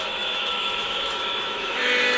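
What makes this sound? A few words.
model train horn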